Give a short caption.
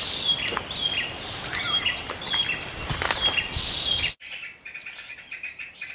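A steady high insect drone with scattered bird chirps over outdoor background noise.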